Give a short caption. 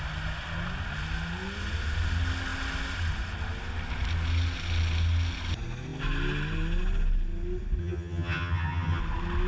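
A car's engine revving up and down again and again while its tyres skid and squeal through drifts, heard from inside the cabin.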